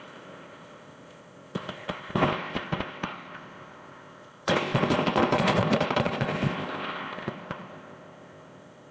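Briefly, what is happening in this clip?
Aerial firework shells bursting.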